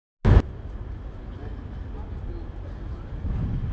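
After a moment of silence, a short loud thump about half a second in, then steady street ambience: a low rumble of traffic and wind on the microphone, with faint distant voices.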